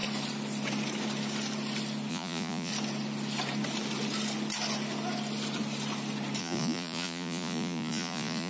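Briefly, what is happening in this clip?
Steady low hum of a concrete pump running, with irregular scrapes and slaps of hoes spreading wet concrete around the pump's delivery pipe as concrete spills out of it.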